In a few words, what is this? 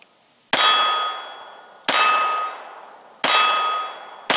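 pistol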